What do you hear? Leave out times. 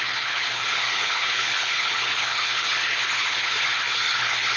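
Steady hiss with a low hum beneath it.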